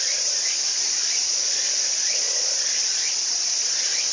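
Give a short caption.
Steady high-pitched insect chorus droning outdoors.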